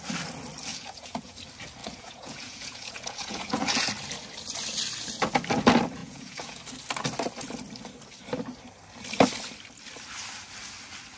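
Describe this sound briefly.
Water from a garden hose pouring into a plastic tub.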